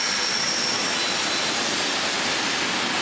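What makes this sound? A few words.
train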